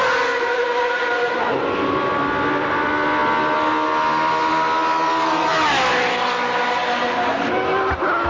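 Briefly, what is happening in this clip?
High-revving 1990 Formula One car engines, several pitched tones climbing steadily and dropping sharply a few times.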